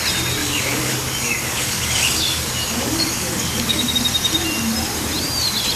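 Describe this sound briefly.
Birds chirping and whistling in short calls over steady outdoor background noise.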